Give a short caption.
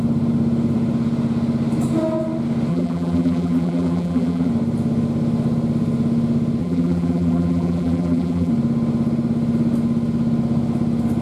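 KiHa 40 diesel railcar's engine and running noise heard from inside the car: a steady, even drone as the railcar cruises at a constant speed.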